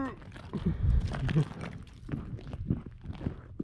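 A held voice tails off in the first moment, then scattered light crunches and knocks of boots walking on the ice.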